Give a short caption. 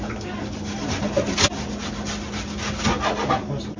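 Kitchen clatter: dishes, a bowl and utensils knocking and scraping, with a knife cutting a vegetable over a bowl, over a steady low hum.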